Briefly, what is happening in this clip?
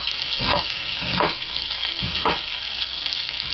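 Chef's knife slicing an onion on a cutting board.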